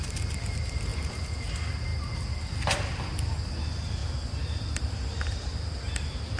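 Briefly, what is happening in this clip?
Insects droning steadily on one high note, over a low steady rumble.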